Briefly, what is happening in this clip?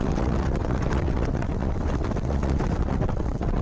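Wind buffeting the microphone on a moving passenger train, over the train's steady running noise.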